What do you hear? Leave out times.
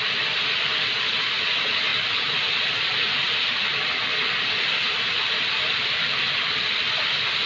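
Cubes of meat sizzling steadily in hot oil in a nonstick wok.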